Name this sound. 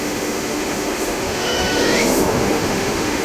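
turboprop aircraft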